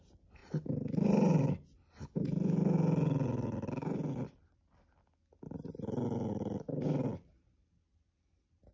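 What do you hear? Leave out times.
Cream poodle growling to guard something from a person's hand.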